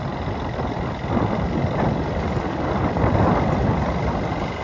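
Ride noise on a moving motorcycle: wind buffeting the microphone over the bike's running engine, an uneven low rumble.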